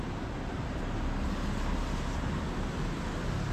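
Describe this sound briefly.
Steady low outdoor background rumble with no clear single source.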